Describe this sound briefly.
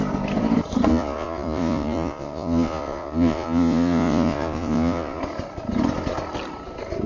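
Sherco 250 dirt bike engine ridden at low speed on a rough trail, revving up and down in short throttle blips, with occasional knocks.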